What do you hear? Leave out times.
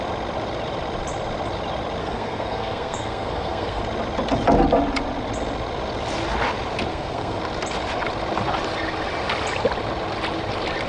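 Small boat motor running steadily at trolling speed, a constant hum with a faint steady tone. A few short knocks sound over it.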